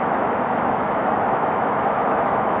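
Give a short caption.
Steady outdoor background noise, an even hiss with no distinct event, and a faint high steady whine.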